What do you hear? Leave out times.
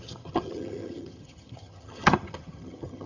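Small clicks and knocks as the opened plastic speaker housing and its circuit board are handled with gloved hands.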